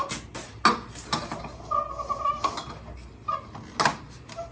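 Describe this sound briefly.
Thin metal tubes and plastic connectors of a fabric closet frame knocking and clicking irregularly as a shelf level is pushed onto the level below, with a few short squeaks of tube sliding into plastic.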